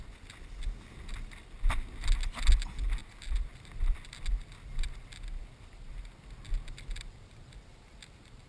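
Wind buffeting the microphone in irregular gusts, with rustling and footsteps through grass from the handler walking behind the tracking dog. The rustling and gusts are busiest in the first half and ease off toward the end.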